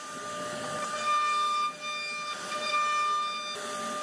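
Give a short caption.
CNC router spindle whining at a steady high pitch while its cutter carves a wooden panel.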